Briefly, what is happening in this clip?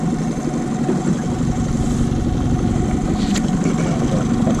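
Mercury outboard motor running steadily at trolling speed, an even low hum.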